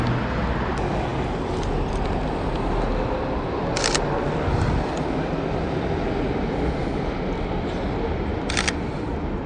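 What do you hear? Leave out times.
Street traffic.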